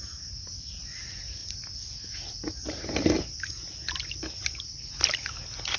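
Hands digging and scooping in wet sand and shallow muddy water, with short irregular splashes and squelches, the strongest about two and a half seconds in. Under it runs a steady high-pitched drone of crickets.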